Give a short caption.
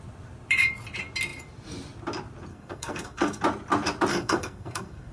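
Irregular small metallic clicks and rattles from hands working a drill press chuck and drill bit, with the drill motor not running.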